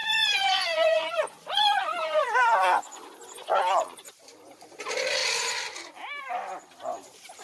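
Loud, wavering squealing calls from African wild dogs and a spotted hyena squabbling over a kill. Two long calls come in the first three seconds, with shorter ones near the middle and about six seconds in. A rushing noise comes about five seconds in.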